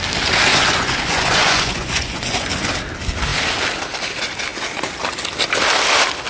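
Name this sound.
footsteps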